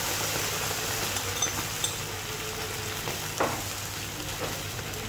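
Watery tomato sauce sizzling in a hot wok of onions, capsicum and tomato, a steady hiss that eases a little. A few short sharp ticks come about two seconds in, and a brief sliding sound follows a second and a half later.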